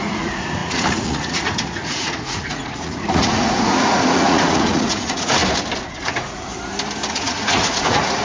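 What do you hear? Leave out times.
Natural-gas Peterbilt 320 automated side-loader garbage truck working curbside carts: the engine revs up and down again and again as it drives the hydraulic arm and moves between carts. Short sharp hisses of the air brakes break in several times.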